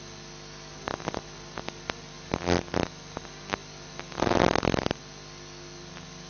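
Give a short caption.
Steady electrical hum, broken by three clusters of irregular crackling bursts.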